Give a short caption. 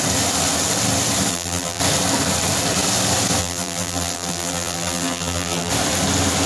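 Peanuts and chopped onion sizzling in oil in a nonstick kadai while being stirred with a spatula.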